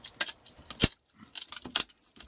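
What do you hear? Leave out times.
Flat-blade screwdriver prying and scraping rotten wood off an old coffee grinder's wooden base: an irregular run of sharp clicks, scrapes and small cracks as pieces split away, with some metallic clinking.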